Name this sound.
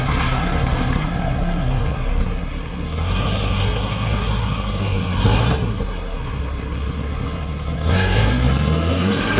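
SUV engine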